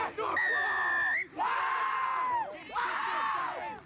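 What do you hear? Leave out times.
Sideline spectators and players shouting and yelling over one another.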